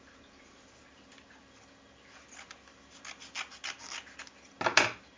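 Scissors cutting cotton fabric in a run of short, crisp snips, followed near the end by one louder knock.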